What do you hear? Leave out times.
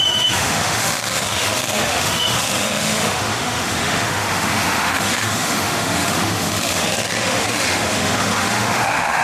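Racetrack ambience: small race-car engines running on the track, mixed with people's voices around the fence and stands.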